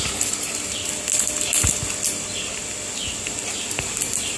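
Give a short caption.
Quaker parrot (monk parakeet) biting and nibbling a nut held in its foot: scattered small clicks and crunches of beak on nut.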